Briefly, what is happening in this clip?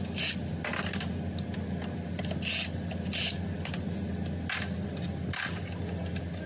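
Metal clinks and knocks of tools, bolts and parts handled on a cast aluminium drivetrain housing in a metal drain pan.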